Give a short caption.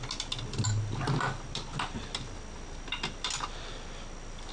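A socket ratchet and hand tools clicking and tapping irregularly while coil pack bolts are given a light final tightening.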